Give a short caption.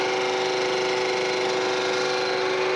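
Hydraulic power pack, its electric motor and pump running steadily and driving an MB 84 hydraulic motor on a run test: an even machine hum with several fixed tones that does not change.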